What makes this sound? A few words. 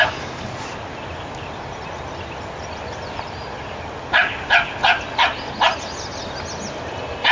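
dog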